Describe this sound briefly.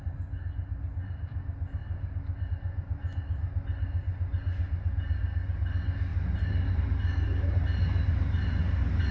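Amtrak passenger train led by a GE P42DC diesel locomotive approaching and passing.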